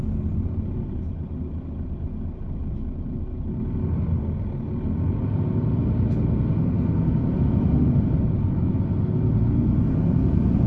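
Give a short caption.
Interior cabin noise of a city bus on the move: a steady low engine and road rumble.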